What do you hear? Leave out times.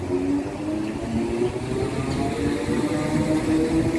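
Southern electric multiple unit, a Class 377 Electrostar, pulling away from the platform.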